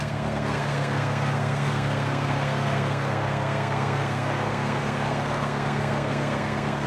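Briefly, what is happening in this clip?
Large wood chipper driven by a Fendt 936 tractor, its engine running steadily under load while the chipper chews through brush and branches fed in by a crane grapple.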